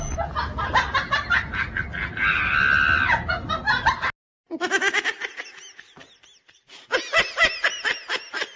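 Rapid, high-pitched laughter in quick repeated bursts. It comes in two stretches, broken by a brief silent cut about halfway through.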